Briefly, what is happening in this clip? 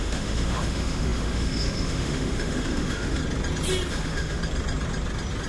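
Diesel engine of an intercity coach running as the bus rolls slowly past close by, a steady low rumble.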